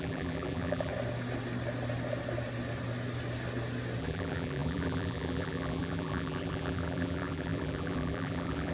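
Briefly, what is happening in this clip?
A small motor's steady low hum, running without change.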